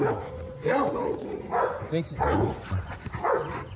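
A Rottweiler barking four times, about one bark a second, while it tugs on a bite toy.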